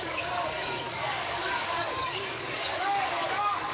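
A basketball being dribbled on a hardwood court, with a background murmur of voices in the arena.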